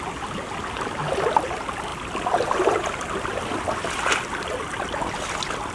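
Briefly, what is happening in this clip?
Shallow stream running over a pebbly bed: a steady rush of flowing water.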